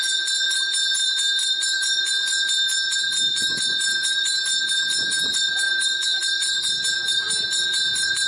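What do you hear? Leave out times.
A temple bell rung rapidly and without a break during the puja, its bright ringing steady throughout, with people talking quietly underneath.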